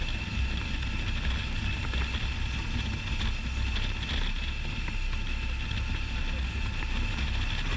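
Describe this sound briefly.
Can-Am Spyder ST Limited's V-twin engine running steadily while riding, with a deep, even rumble of wind on the microphone.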